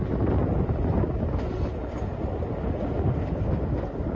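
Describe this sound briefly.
Steam-hauled passenger train running along the rails, heard from a carriage window: a steady rumble of wheels on track with scattered clicks.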